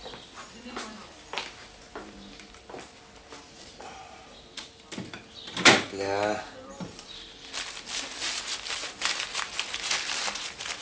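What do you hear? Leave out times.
Aluminium foil crinkling and rustling as a wrapped packet is handled.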